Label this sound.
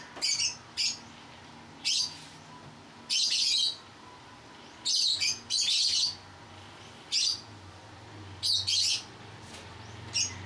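bird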